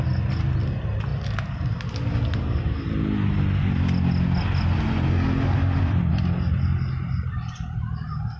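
A low, pitched motor hum that wavers in pitch and fades out after about seven seconds, with a bird giving runs of short high chirps and a few sharp clicks.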